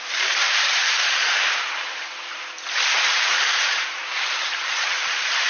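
Ocean surf sound: waves washing in and drawing back, swelling and fading every couple of seconds as a hiss with no deep rumble.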